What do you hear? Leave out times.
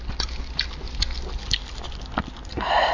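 Close-miked eating and handling sounds: sharp clicks of abalone shells being handled with plastic-gloved fingers.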